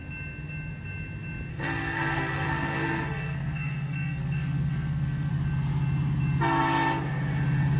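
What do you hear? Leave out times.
Canadian National freight train's two diesel locomotives approaching with their engines droning, the air horn sounding three blasts.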